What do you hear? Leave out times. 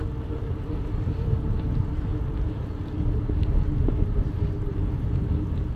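Steady low rumble of a bicycle being ridden, picked up by a handlebar-mounted camera: tyre and road noise with wind buffeting the microphone, and a steady hum underneath with a few faint ticks.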